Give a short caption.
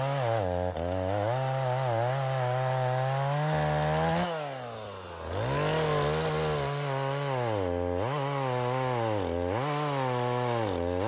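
Echo CS-4510 two-stroke chainsaw idling steadily.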